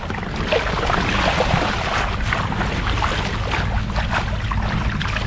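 Water rushing and splashing between the hulls of a sailing twin-kayak catamaran under way, with steady wind buffeting the microphone.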